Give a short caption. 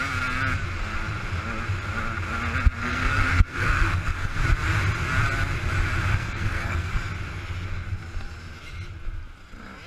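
KTM 200 EXC's two-stroke single-cylinder engine being ridden hard round a dirt track, its revs rising and falling again and again as the throttle opens and shuts. A heavy wind rumble sits on the microphone, with a few sharp thuds over bumps and landings.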